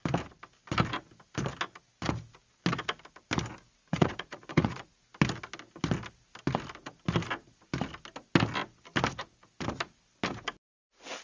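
A regular beat of deep percussive thuds, about three every two seconds, that stops for a moment near the end and then picks up again for a few more hits.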